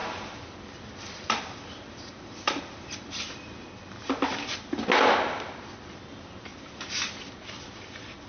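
Suzuki TL1000R front fork tube knocking and clinking against the bench and pan as it is handled and wiped down with a rag: a handful of separate knocks, the loudest a ringing metal clank about five seconds in, and a soft rag rub near the end.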